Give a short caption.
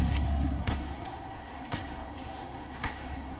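A basketball being dribbled on an asphalt driveway.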